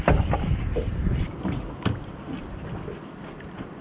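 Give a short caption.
Scattered knocks and clatter of rods and gear being handled on a small fishing boat.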